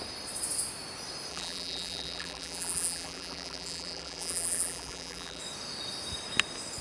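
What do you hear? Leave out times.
Night rainforest insect chorus: a steady high-pitched buzzing.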